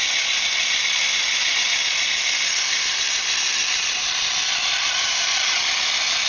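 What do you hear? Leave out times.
Small electric hobby motor and its plastic gear reduction running steadily, driving a homemade crawler tractor's chipboard-block tracks.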